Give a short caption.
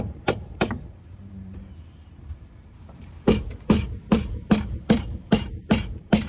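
Hammer blows on a spatula wedged into the 5200 adhesive bed of a B60 transducer, trying to break the bond with the hull.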